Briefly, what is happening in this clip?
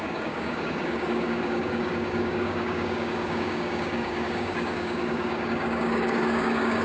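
Napkin paper folding and cutting machine running at speed: a steady mechanical whirr and rattle.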